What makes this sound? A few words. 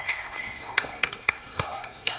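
volleyball hit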